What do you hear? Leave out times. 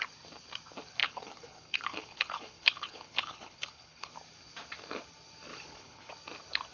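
Close-up chewing of a mouthful of Batangas lomi noodles: a run of short, wet mouth clicks and smacks.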